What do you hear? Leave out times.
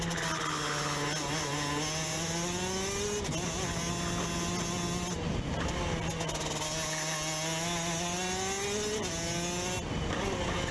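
Rotax DD2 125 cc two-stroke kart engine at racing speed, heard from on board: the revs fall sharply into the corners and climb again along the straights, with a few sudden steps down in pitch.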